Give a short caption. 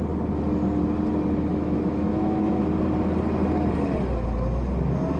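Kubota compact track loader's diesel engine running steadily while it pushes dirt with a 96-inch six-way dozer blade.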